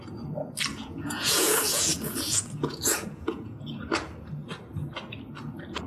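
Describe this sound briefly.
Close-miked eating of malatang: steady wet chewing, broken by about five loud slurps of noodles and broth.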